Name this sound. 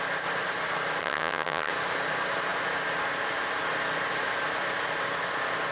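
snow blower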